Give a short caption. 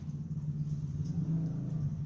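A steady low mechanical hum, like a motor running, with a faint click or two.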